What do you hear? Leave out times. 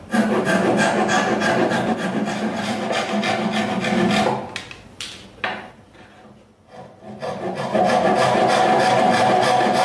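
Handsaw cutting wood in four long bouts of strokes.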